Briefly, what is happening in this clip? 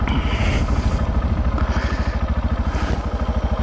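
Macbor Montana XR1 125cc trail bike's single-cylinder four-stroke engine idling with an even, steady beat.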